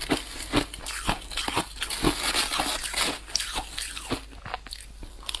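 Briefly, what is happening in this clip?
Close-miked chewing of soft, frosty white ice.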